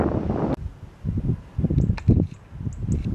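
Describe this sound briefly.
Gusty wind buffeting the microphone, loud and uneven.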